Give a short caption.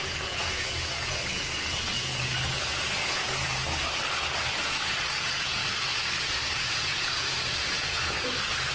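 Hot oil sizzling steadily in a frying pan, with food frying in it.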